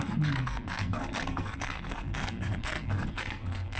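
Scissors cutting out a paper sewing pattern: a steady run of short snips, about three a second.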